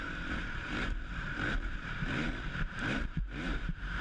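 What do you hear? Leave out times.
Motocross bike's engine revving up and down as the rider accelerates and shifts, with heavy wind buffeting on the microphone.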